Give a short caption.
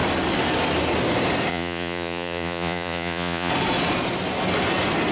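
Empty autorack freight cars rolling past close by: a steady rumble and rattle of steel wheels on rail, with faint intermittent wheel squeal and a few sharp clunks.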